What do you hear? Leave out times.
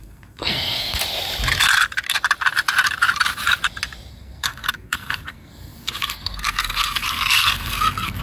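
Small die-cast toy cars handled by hand, with irregular scraping and clicking as they are moved in a plastic basket and pushed across artificial turf.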